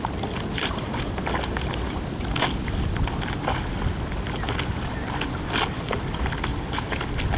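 Irregular sharp crackles and ticks of water lapping and splashing close to the microphone, over a steady low rumble.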